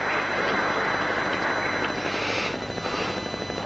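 Light audience applause in a large hall: many hands clapping in a steady patter that eases slightly near the end.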